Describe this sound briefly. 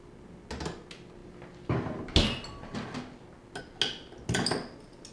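Kitchen handling sounds of a glass beer bottle being taken from a refrigerator and handled on a counter: a string of knocks and glass clinks.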